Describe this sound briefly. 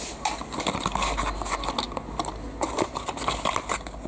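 Small cardboard toy box with a plastic window being handled and opened by hand.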